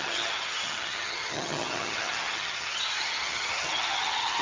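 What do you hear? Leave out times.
Battery-powered remote-control race cars' electric motors whining at high pitch as the cars run around the track. The pitch rises and falls as they speed up and slow down.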